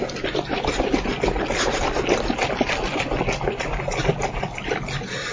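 Apple juice and honey sloshing hard inside a gallon jug as it is shaken vigorously by hand, a steady rapid churning to mix the honey into the juice for cyser.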